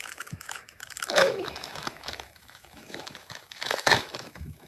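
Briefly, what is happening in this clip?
Pokémon TCG booster pack's foil wrapper crinkling and tearing as it is opened by hand, in irregular crackles.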